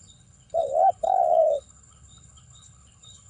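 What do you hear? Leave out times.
Spotted dove cooing.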